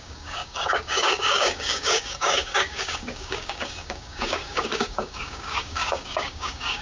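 Scissors cutting through cardstock: faint, irregular snips with the rustle of the paper being handled.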